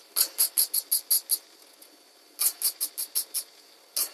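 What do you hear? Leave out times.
Electric arc welding on a steel chassis frame.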